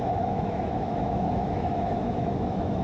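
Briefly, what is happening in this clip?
Doha Metro train running steadily between stations, heard from inside the front car: a constant low rumble with a steady whine over it.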